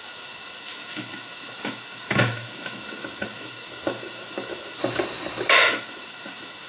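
Small scattered clicks and taps of a precision Phillips screwdriver and tiny screws being driven into a Garmin nüvi 250 GPS's circuit board, with a knock about two seconds in and a sharp click near the end.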